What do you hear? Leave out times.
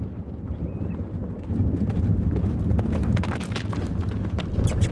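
Footsteps crunching on loose gravel and rubble.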